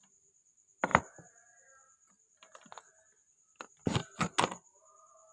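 Handling noise close to the microphone: scattered clicks and light knocks, a sharp one about a second in, a few small ones after, and a louder cluster of knocks near the end. A faint steady high tone runs underneath.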